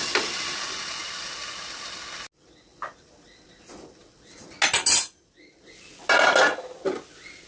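Brinjal stir-fry sizzling faintly in a covered pan, the hiss fading away; after a break, a few loud clattering knocks of pan and lid handling, about four and a half and six seconds in, then lighter knocks of a wooden spatula stirring the vegetables.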